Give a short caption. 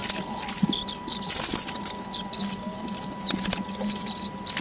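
Gloved hands kneading toner through wet, freshly bleached hair: irregular squelching, rustling and squeaky rubbing of the gloves against the wet strands.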